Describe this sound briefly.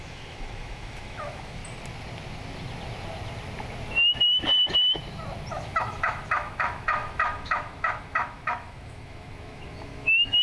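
Wild turkey hen giving her assembly call.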